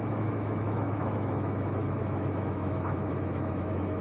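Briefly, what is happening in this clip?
Vehicle driving along a road: steady engine and road noise with a low hum.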